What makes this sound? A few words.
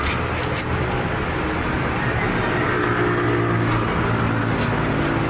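onion peeling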